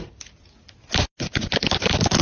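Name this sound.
whipped foam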